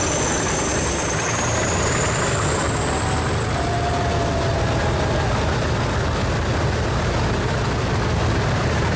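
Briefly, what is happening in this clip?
Diesel locomotive running under power with a steady heavy rumble.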